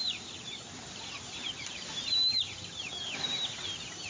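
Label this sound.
chick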